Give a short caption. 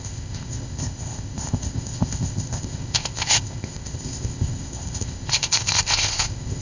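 A paper sheet being handled on a wooden desk: scattered small taps and short rustling scrapes.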